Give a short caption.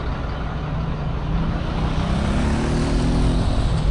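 Road traffic: motor vehicle engines and tyre noise over a steady low rumble.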